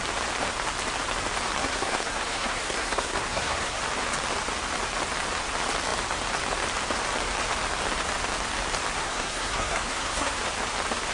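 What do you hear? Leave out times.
Steady rain falling on a canopy overhead and on the ground around it, an even hiss of many small drops with no letup.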